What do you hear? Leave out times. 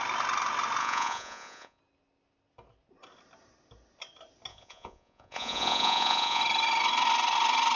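Cordless drill running a long bit through the holes in the spectacle plates onto the model traction engine's copper boiler, spotting the hole positions.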